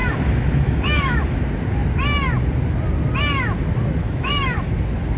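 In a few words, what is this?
cat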